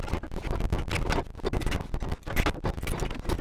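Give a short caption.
Draw knife shaving a wooden chair spindle held in a shave horse: a run of short, irregular scraping strokes as the wood is roughed down to shape.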